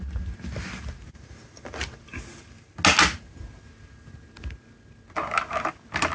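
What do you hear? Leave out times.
A battery-powered plastic mosquito repellent unit and its refill cartridge being handled: a string of plastic clicks and rattles.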